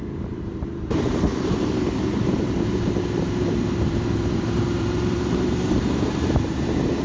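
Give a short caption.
Motorcycle engine heard from the rider's seat while riding, its pitch rising and falling as the revs change.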